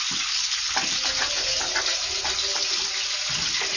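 Tofu frying in hot oil in a wok: a steady sizzling hiss with scattered crackles and pops.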